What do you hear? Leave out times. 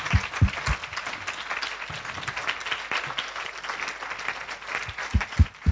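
Audience applauding, with heavy thumps from a few close claps mixed in.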